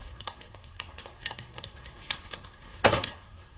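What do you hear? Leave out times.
China and cutlery clinking at a breakfast table: many small clicks of knives and forks on plates and cups on saucers.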